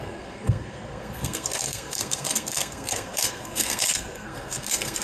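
MoYu Super RS3 M Ball Core magnetic 3x3 speedcube being turned fast in a timed solve: a rapid, uneven run of plastic clicks and clacks starting about one and a half seconds in, after a couple of soft knocks.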